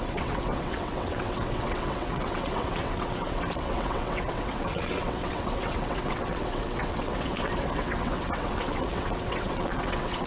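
Spicy Korean braised chicken stew simmering in a wide pot: faint, irregular bubbling and popping, with one louder short burst about five seconds in.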